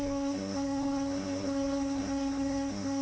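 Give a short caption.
Steady drone of an FPV plane's electric motor and propeller, heard over the video link's audio.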